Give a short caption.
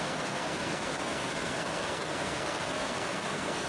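Heavy rain pouring steadily, an even rushing hiss with no breaks.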